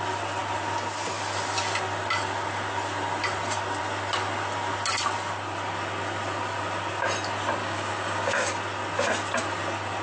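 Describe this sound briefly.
Kitchen handling sounds from seasonings being poured from a porcelain spoon and mixed into raw pork spareribs in a pot.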